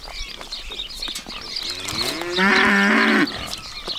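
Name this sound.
cow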